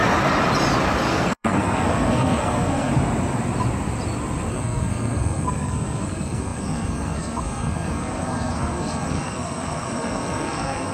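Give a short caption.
A Flexity 2 light-rail tram running close past the platform, its motors giving a low hum and a high whine that rises in pitch.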